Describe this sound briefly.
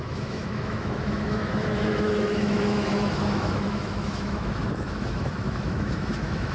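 Tata Nexon driving at highway speed, heard from inside the cabin: steady engine, tyre and wind noise.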